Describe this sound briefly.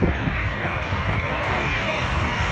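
Airbus A380 jet engines on final approach, passing low overhead: a loud roar with a high whine.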